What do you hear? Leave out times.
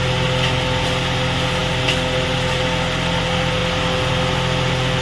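Steady hum of a running motor or appliance.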